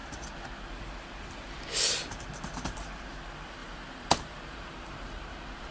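A few scattered keystrokes on a computer keyboard, with a louder key press about two seconds in and a sharp click just after four seconds, as a test step is edited and the test run again.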